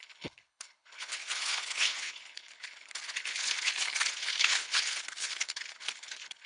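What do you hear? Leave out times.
Baking parchment crinkling and rustling as it is handled and pressed into a steel serving dish, in three long spells with lighter crackles between.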